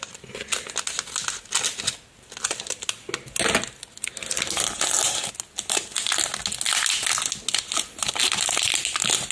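Foil Pokémon booster pack wrapper crinkling and tearing as hands work it open: a run of crisp crackles that gets busier from about three and a half seconds in.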